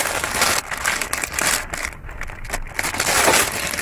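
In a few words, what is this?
plastic bag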